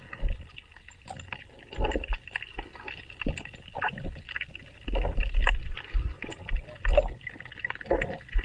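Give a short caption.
Muffled water sounds picked up by a submerged action camera's microphone.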